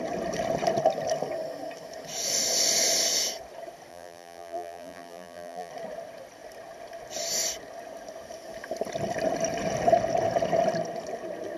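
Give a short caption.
Scuba diver breathing through a regulator underwater.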